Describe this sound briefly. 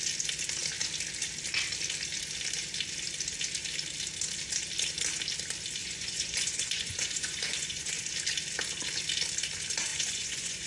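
Rain pattering on a window: a steady fine hiss of drops tapping the glass.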